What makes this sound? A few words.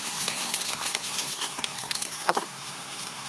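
dry leaves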